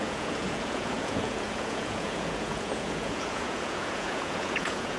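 Steady rush of flowing river water, with a faint click or two near the end.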